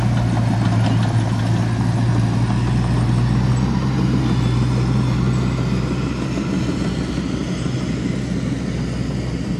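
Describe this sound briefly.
Diesel engine of a construction machine running steadily under load.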